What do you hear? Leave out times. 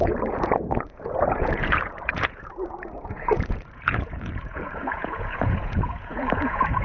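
Waterfall pouring into a rock pool, a steady rush of water.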